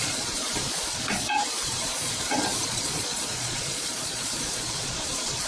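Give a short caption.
Rice-flour murukku deep-frying in hot oil in a kadai, a steady sizzle.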